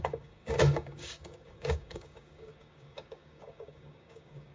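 Case lid of a Dell OptiPlex ultra-small-form-factor PC being set on and slid shut. There is a sharp click, a loud knock about a second in, a short scraping slide, another knock near two seconds, then a few faint ticks.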